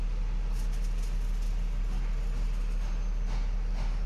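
Engine idling: a loud, steady low rumble, with a few faint clicks and taps over it.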